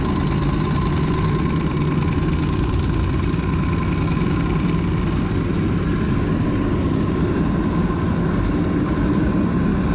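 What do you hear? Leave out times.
Ride-on miniature railway locomotive under way along its track: a loud, steady mechanical running noise with a continuous low rumble.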